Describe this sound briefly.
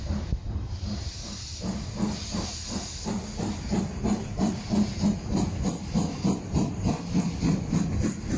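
Steam locomotive pulling away: a steady hiss of steam.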